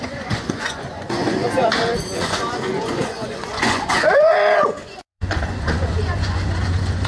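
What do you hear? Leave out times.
Stunt scooters rolling and clacking on concrete, with sharp knocks from tricks and landings, over background chatter from onlookers.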